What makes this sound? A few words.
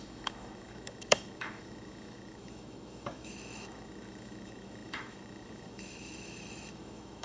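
audiometer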